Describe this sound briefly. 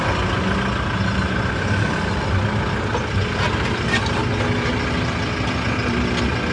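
A 4x4 SUV's engine running at low revs as it crawls slowly over uneven off-road ground.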